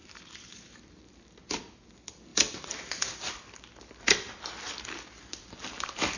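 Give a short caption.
Hands squishing, poking and stretching glittery slime, giving sharp wet pops and crackles.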